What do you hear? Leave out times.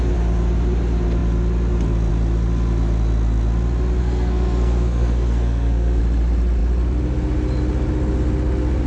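Bobcat 864 compact track loader's diesel engine running steadily under load as the machine pushes and grades dirt with its bucket, with a whine above it that wavers in pitch.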